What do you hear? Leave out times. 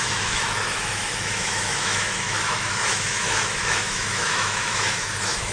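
Marinated beef and lemongrass sizzling as they are stir-fried in a stainless steel pot, with faint repeated strokes of the stirring spoon over a steady low hum.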